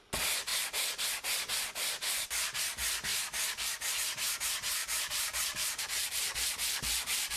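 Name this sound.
sander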